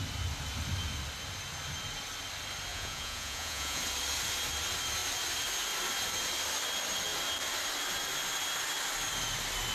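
A small electric motor running with rushing air: a steady high whine over a hiss that grows louder about three and a half seconds in and then holds.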